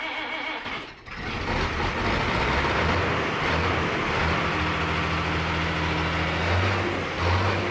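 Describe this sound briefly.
Someca 1000 tractor's diesel engine being started.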